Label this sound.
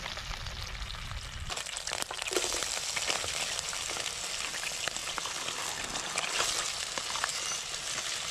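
frying pan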